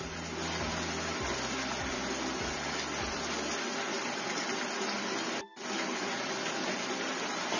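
Chicken in tomato sauce boiling in a frying pan, a steady bubbling hiss as the sauce reduces and thickens. The sound cuts out for a moment about five and a half seconds in, and a few clicks come near the end as a spatula goes into the pan.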